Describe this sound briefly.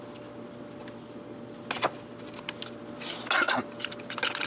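Plywood shelf pieces knocking and clicking as they are handled.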